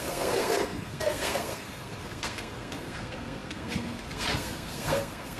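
Long hair swishing and rustling as it is tossed and smoothed by hand: a string of short, soft swishes, the loudest near the end.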